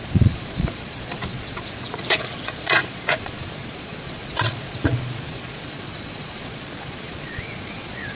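Two dull thuds of an axe about half a second in, then several sharp cracks and snaps, the loudest about 3 s in. Birds call faintly, with one short up-and-down chirp near the end.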